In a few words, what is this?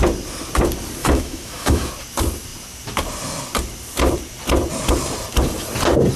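handling knocks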